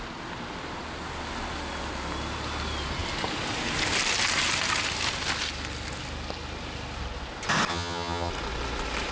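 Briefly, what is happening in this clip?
Mercedes CLA Shooting Break prototype driving slowly past on a wet road.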